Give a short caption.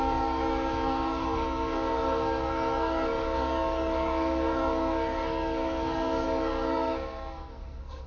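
Multi-chime locomotive air horn sounding a long chord.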